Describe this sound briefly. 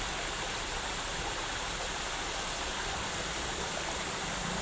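Shallow stream flowing, a steady rushing hiss of water.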